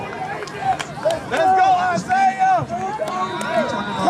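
Several high-pitched voices shouting and calling out in drawn-out yells, over general crowd noise.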